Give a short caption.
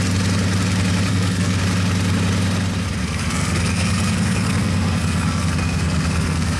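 Piston engine and propeller of a high-wing light aircraft running at low power as it taxis on grass.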